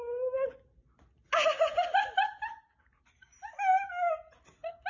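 Siberian husky vocalizing in the breed's "talking" way. A long whining call slides down in pitch and stops about half a second in. A fast warbling, wavering call follows, then another short call, and a quick run of short yips near the end.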